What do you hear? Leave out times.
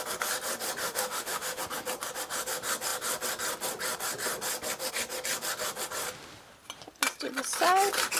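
A card scraper's edge being rubbed back and forth on a sharpening stone in quick, steady strokes.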